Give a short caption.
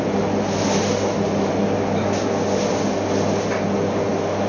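Primus FX105 commercial washing machine in its final rinse, its drum turning a wet duvet.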